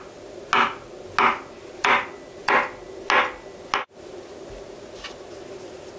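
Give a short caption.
Kitchen knife cutting through a rolled log of soft potato gnocchi dough.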